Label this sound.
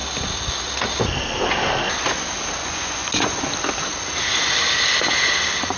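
car door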